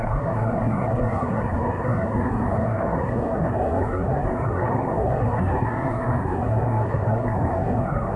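Steady low rumble of the Mesabi Miner, a Great Lakes bulk freighter, its diesel engines driving it slowly past close by. A brief click and a few low thumps come near the end.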